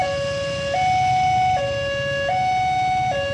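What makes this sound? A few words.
crossing alarm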